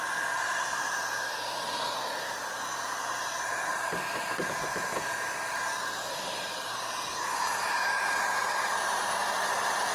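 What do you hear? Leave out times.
Electric heat gun blowing steadily, its fan hiss and motor whine swelling and easing in level, as it warms the kayak deck to dry the alcohol wipe and begin activating the pad adhesive.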